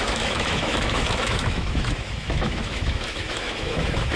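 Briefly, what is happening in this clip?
Wind buffeting the microphone and tyres rumbling over a dry dirt trail on a mountain-bike descent, with scattered short rattles and clicks from the bike.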